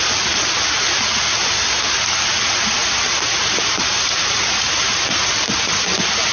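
Steady hiss of outdoor forest ambience, with scattered faint ticks and clicks that come more often in the second half.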